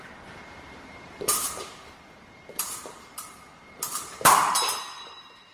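Steel fencing blades clashing: a run of about eight sharp metallic clinks, irregularly spaced, the loudest about four and a half seconds in, with the blades ringing afterwards.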